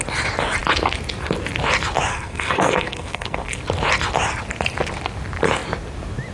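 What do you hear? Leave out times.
Cat eating greedily.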